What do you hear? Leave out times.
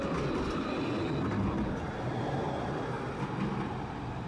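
Alstom Citadis 403 tram passing close.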